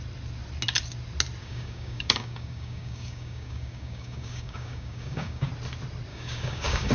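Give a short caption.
A few faint sharp clicks.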